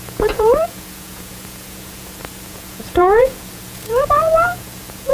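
A puppeteer's voice making short, wordless squeals that glide upward in pitch: the baby talk of a baby dragon puppet. There are four calls, the loudest about two and a half seconds in, over a steady low hum.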